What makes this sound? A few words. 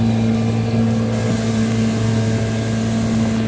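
boat engine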